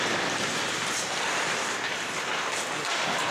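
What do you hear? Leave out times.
Ice-rink practice noise: skate blades and goalie pads scraping on the ice.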